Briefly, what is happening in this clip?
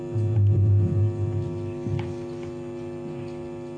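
Steady electrical mains hum from the microphone's sound system, a buzz of several even tones.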